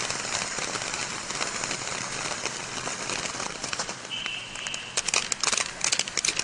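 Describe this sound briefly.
Aladdin's Cave ground fountain firework spraying sparks with a steady hiss and fine crackle.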